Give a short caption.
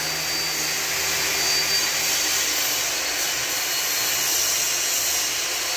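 Steady, loud whooshing hiss, like a blower running.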